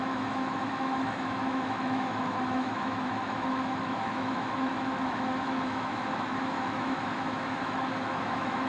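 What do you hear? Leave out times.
Forage harvester chopping maize and blowing the silage through its spout into a trailer, with the tractor running alongside. It makes a steady machinery drone with a constant whine.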